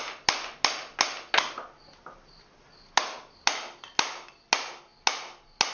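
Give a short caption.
A string of sharp electric cracks, typical of high-voltage ignition spark snapping to ground from a DuraSpark coil: a quick run of about six, a pause.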